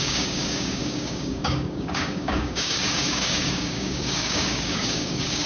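Thin plastic grocery bags rustling and crinkling as they are handled and unpacked, a steady noisy rustle that drops out briefly twice about two seconds in.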